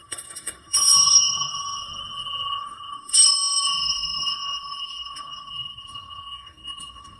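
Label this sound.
service bell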